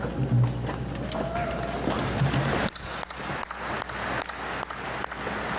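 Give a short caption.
A man clapping his hands close to a microphone.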